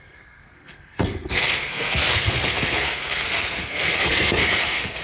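A click about a second in, then several seconds of steady rustling of packaging being handled, with a few soft knocks.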